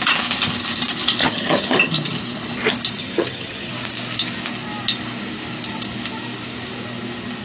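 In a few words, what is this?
frying garlic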